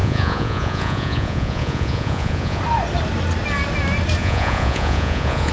忠義廟, Luzhou Dist., New Taipei City - Children and birds singing
In the square in front of the temple, Children and birds singing
Rode NT4+Zoom H4n
New Taipei City, Taiwan